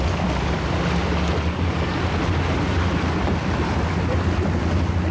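Wind blowing across the microphone, with a steady low hum underneath.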